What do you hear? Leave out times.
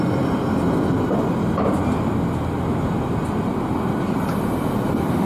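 A train running at a railway station: a steady low rumble.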